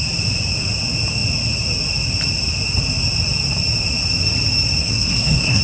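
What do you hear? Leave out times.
Insects calling in a steady, unbroken high-pitched drone.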